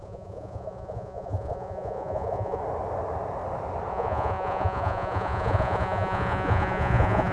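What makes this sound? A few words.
rushing noise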